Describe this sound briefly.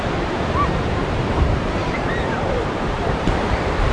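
Shallow sea waves breaking and washing over a sandy shore in a steady rush, with wind buffeting the microphone.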